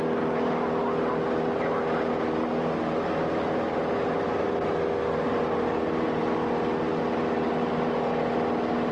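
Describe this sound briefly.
Light aircraft's piston engine and propeller droning steadily in flight, heard from inside the cabin.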